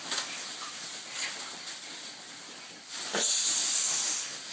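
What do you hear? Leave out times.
Rustling and scuffling of two children dancing on a bed.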